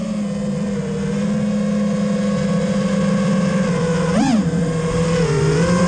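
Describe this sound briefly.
FPV miniquad's brushless motors whining at a steady pitch.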